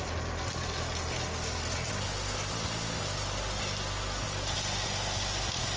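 Flour-dredged beaver meat sizzling in hot oil in a frying pan as the pieces are laid in, a steady hiss over a low steady hum, with a few light clicks near the end.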